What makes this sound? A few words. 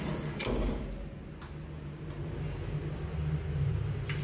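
water tap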